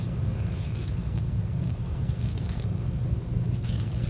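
Small folding knife blade paring thin cuts from a green sassafras branch: a string of short scraping cuts at an uneven pace, over a steady low hum.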